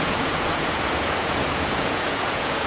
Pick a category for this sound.
Sound effects > Natural elements and explosions